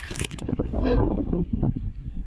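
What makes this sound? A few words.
rifle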